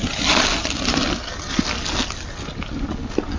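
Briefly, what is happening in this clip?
Footsteps crunching and rustling through dry fallen leaves, in an irregular stream of crackles.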